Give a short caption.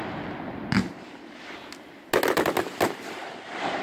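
Fireworks firing.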